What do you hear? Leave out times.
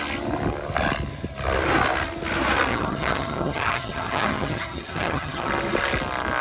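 XLPower 700 V2 radio-controlled helicopter flying 3D aerobatics: its rotor blades whir with a pitch that rises and falls again and again as it swoops and flips. There are several louder whooshes.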